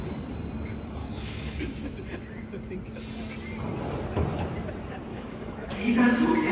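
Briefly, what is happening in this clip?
Berlin U-Bahn train running in an underground station.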